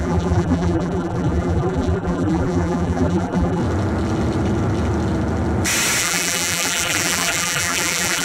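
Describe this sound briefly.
Loud, unbroken harsh noise from a pedalboard of guitar effects.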